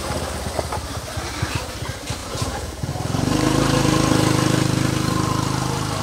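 A motor vehicle's engine passing by: a low, steady hum that swells about two and a half seconds in and then slowly fades. A few faint clicks come before it.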